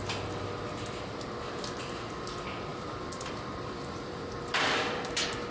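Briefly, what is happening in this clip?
Space shuttle thermal tile under concentrated sunlight in a solar furnace, giving faint, scattered crackling ticks over a steady hum.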